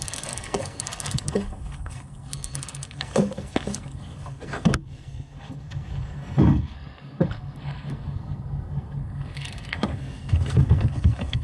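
Sharp knocks and clatter against an aluminum jon boat as a fishing rod is handled, the loudest two about four and a half and six seconds in and a cluster near the end, over a steady low hum.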